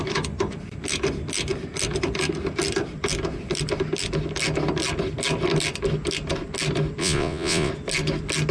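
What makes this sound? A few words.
ratchet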